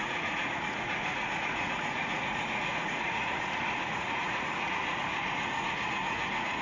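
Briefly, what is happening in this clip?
HO scale model passenger coaches rolling past on the track, a steady rattle of small metal wheels on rail.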